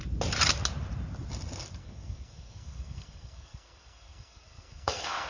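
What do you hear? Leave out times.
Rifle shots at an outdoor shooting range: a dozen or so separate shots spread over the half minute, each trailing off in an echo.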